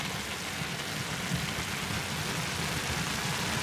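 Agave lechuguilla flower buds simmering in salsa and oil in a frying pan: a steady sizzling hiss, with now and then a faint pop.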